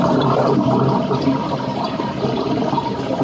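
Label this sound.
sink water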